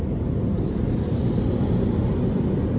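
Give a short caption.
Mark VII ChoiceWash XT car wash dryer blowers running, heard from inside the car.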